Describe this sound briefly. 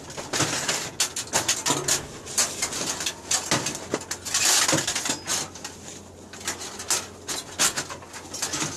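Wood fire crackling inside a small titanium tent stove.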